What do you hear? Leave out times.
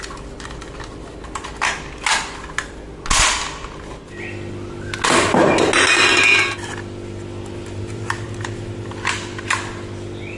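Sharp plastic clicks and snaps of a toy dart pistol being handled, cocked and fired, with the clatter of paper cups and empty cans knocked over and rattling on a tiled floor.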